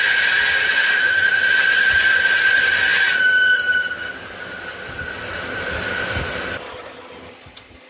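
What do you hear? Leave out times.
Metal lathe turning a brass fitting while a twist drill held in the tailstock chuck bores into it, giving a loud, high-pitched squeal from the cut.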